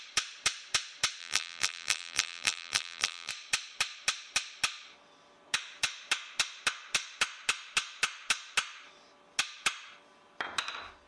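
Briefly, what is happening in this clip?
Small hammer tapping on the wooden jaw of an antique leather stitching horse.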